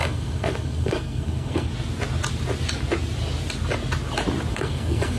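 Chewing crunchy shredded papaya pickle: irregular crisp crunches, about three a second.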